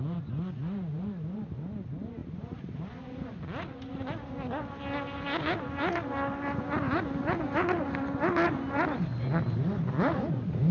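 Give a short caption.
Jet ski engines racing, their pitch rising and falling again and again as they rev.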